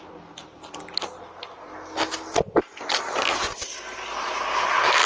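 Scraping and clicking handling noise of a person brushing against and touching a video doorbell camera right at its microphone. A few sharp knocks come about two and a half seconds in, and a rising rubbing rush builds near the end.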